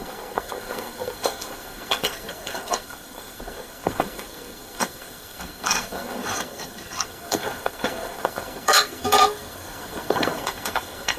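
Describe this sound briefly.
Scattered metal clinks, knocks and scrapes of casting tools against a crucible of molten bronze.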